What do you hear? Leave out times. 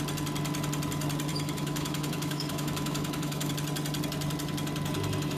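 Chocolate enrober running steadily: a continuous machine hum with a fast, even rattle as its wire-mesh belt carries bonbons through the chocolate curtain.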